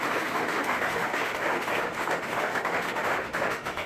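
Audience applauding steadily, thinning out to scattered claps near the end.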